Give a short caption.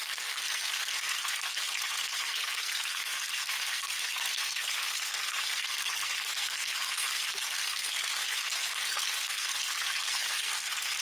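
Water trickling steadily over stones in a small garden pond water feature.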